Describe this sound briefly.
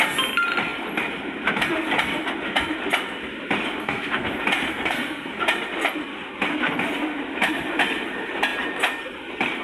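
Covered freight wagons of a slow-moving freight train rolling past close by: a steady rumble of steel wheels on rail, broken by frequent short clanks and clicks.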